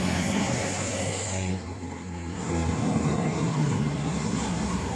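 Engines of V6 banger race cars running at speed around an oval track. The sound eases for about a second around two seconds in, then builds again.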